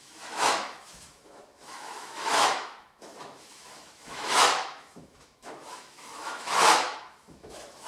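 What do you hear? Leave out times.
Broad drywall knife scraping across a spattered drywall texture, knocking down the raised joint-compound splatter.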